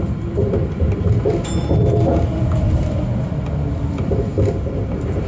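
Chiba Urban Monorail Type 0 train, a suspended monorail on rubber tyres, running as heard inside the driver's cab: a steady low rumble with a few knocks, the loudest about two seconds in, and a brief high ping just before it.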